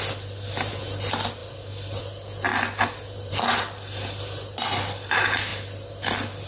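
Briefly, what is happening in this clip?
Granulated sugar poured from a bowl into a glazed ceramic jar, pushed along by a steel spoon: repeated irregular scrapes and clinks of the spoon against the bowl over the hiss of the running sugar.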